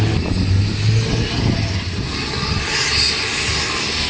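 Classic rally car's engine revving as the car drives through a roundabout, its pitch wavering up and down.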